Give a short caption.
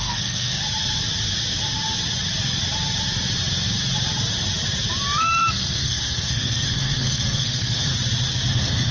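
Steady outdoor background of hiss and a constant high whine.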